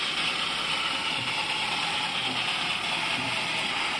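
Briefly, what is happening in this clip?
Large vertical band saw resawing a pine board lengthwise: a steady hiss of the blade cutting through the wood.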